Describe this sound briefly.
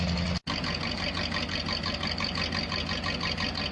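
Gasoline V8 engine of a 1973 GMC 6000 truck running steadily.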